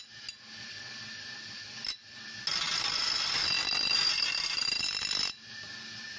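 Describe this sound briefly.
Bench grinder running while a rusty axe blade is pressed against the grinding wheel to sharpen its edge.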